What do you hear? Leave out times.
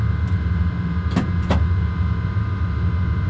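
Cab of a BB 27300 electric locomotive running at speed.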